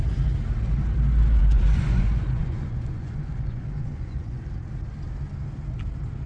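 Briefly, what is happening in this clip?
Car driving along the road, heard from inside the cabin.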